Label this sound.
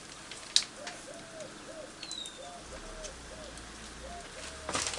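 pigeon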